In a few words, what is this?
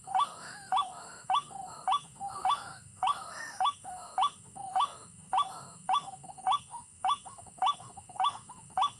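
bird call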